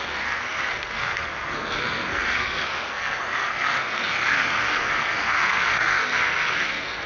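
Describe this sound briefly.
Water spraying from a garden hose spray nozzle onto a horse's wet coat.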